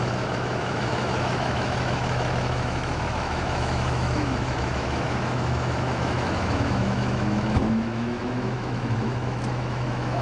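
A 26 ft box truck's engine idling steadily with a low hum. There is a single knock about seven seconds in.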